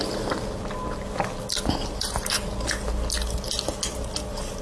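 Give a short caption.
Close-miked eating of braised pork: biting and chewing with wet mouth sounds and many irregular sharp clicks.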